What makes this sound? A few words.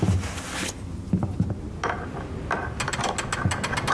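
clockwork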